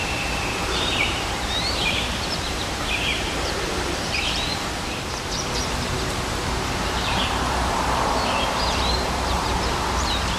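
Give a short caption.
Outdoor ambience: scattered short bird chirps and calls over a steady low rumble.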